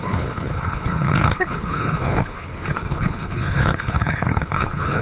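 A dog vocalizing in rough, irregular bursts.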